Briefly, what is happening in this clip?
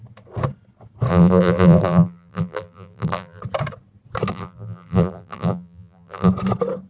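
Barn owlets shuffling and stomping their feet on a dry leaf-and-litter nest floor.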